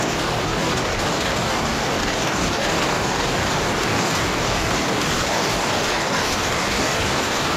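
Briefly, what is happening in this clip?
Car engine and road noise inside the cabin during hard track driving, loud and harsh because the microphone is set to sensitive.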